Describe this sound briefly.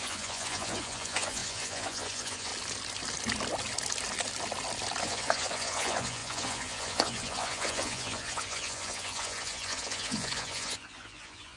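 Water pouring and trickling, with scattered light knocks.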